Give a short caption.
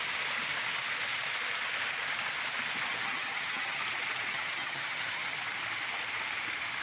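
Man-made stone waterfall pouring over stacked rocks into a pond: a steady rush and splash of falling water.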